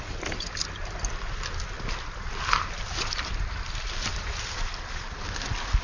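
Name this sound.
water splashing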